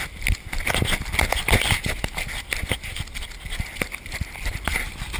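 Water splashing close up around a swimmer, heard as an irregular string of sharp splashes and knocks.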